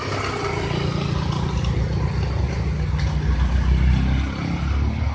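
Road traffic: a motorcycle's engine running as it passes close by and pulls away round the hairpin, with a loaded lorry's engine further off.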